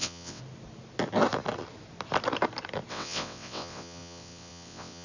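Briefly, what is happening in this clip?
Handling noise from a coated-canvas handbag and its gold-tone metal zipper pull being fingered.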